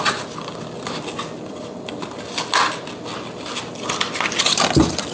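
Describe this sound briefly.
Stiff plastic blister packaging of a Yu-Gi-Oh card pack being handled, crinkling and clicking in short irregular crackles.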